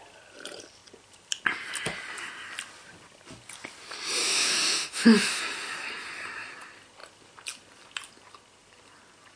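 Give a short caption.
A man chewing a mouthful of Emmentaler cheese with small wet mouth clicks.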